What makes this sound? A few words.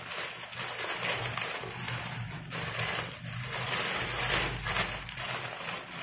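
plastic bag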